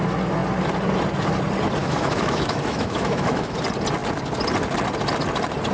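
Vehicle driving over a rough sandy desert track, heard from inside the cab: a steady engine hum, then, from about one and a half seconds in, rapid rattling and knocking of the body and load over the bumps.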